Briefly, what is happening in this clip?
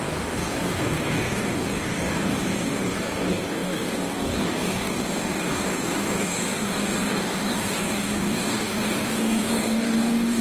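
Airbus H130 helicopter starting up on the ramp: the turboshaft whine climbs steadily in pitch as the engine spools up and the rotor gains speed.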